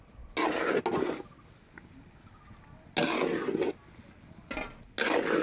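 Metal spatula scraping and turning thick potato-and-pea samosa filling against a steel kadai: three scrapes about a second long, each starting with a sharp clink, and a shorter scrape between the last two.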